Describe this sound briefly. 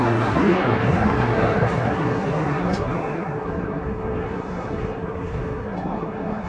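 Indistinct murmur of background voices over steady room noise, with no clear words.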